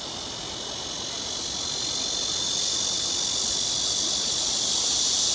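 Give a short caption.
A chorus of cicadas buzzing, high and steady.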